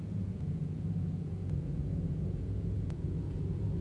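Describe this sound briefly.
A steady low rumbling drone.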